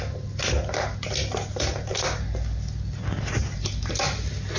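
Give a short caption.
Kittens batting at a plastic ball-track tower toy: irregular clicks and clatters of the balls knocking around in the plastic tracks and paws tapping the plastic.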